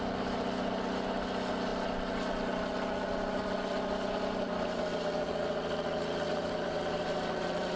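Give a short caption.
Diesel engine of a tracked earthmoving machine running steadily.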